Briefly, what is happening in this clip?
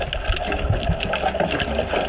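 Underwater reef sound picked up through a dive camera's housing: dense, irregular crackling clicks over a steady low rumble of water movement.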